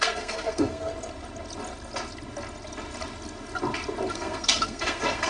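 Liquid being poured into a small glass bottle through a glass funnel, with a few light clinks of glass, more of them after about four seconds.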